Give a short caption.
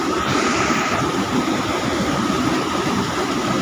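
Stream water rushing steadily over a weir, an even loud rush of water, with a thin steady high tone over it.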